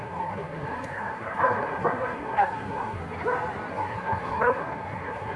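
A small dog yapping about five times, the sharpest yap near the middle, over crowd chatter.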